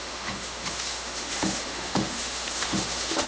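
Spatula stirring thick moong dal batter in a glass bowl: faint, soft, uneven strokes every half second to a second, with a sharper tap at the start.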